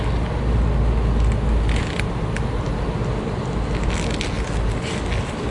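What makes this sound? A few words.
wind, wire nut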